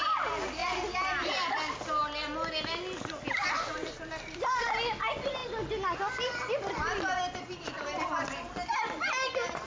Kids & Teachers at the public park.
Recorded with a SONY IC RECORDER ICD-PX440
Serra De Conti AN, Italy, 26 May 2018